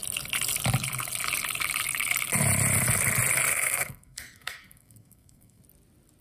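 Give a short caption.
A spoon taps a few times against a plastic measuring jug.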